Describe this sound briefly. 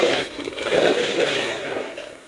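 Snow hissing and scraping under a descent through powder and chopped-up snow, rising and falling in irregular surges with the turns.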